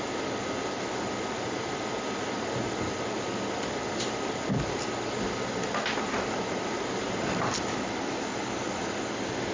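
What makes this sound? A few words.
fan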